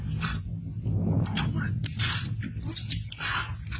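Water splashing in several short bursts, over a steady low hum.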